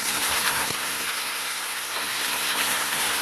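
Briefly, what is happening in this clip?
Pechay, mushrooms and egg sizzling in hot oil in a stainless steel wok as they are stir-fried.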